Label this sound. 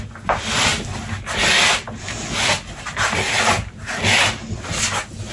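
dough mixing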